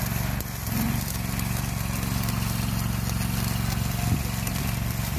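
Steady drone of a small engine running, over a continuous hiss and crackle from an automated welding head working on a rail joint.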